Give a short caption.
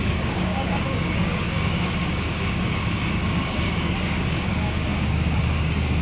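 Heavy diesel engine running steadily at one speed, a low drone.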